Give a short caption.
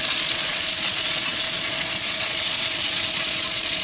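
Chopped bell peppers, onion and tomato sizzling as they are stir-fried in a pot.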